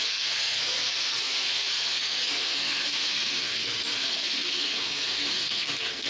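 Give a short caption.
Hot water poured into roasted semolina in a hot metal kadhai, hissing and bubbling loudly as it boils up on contact.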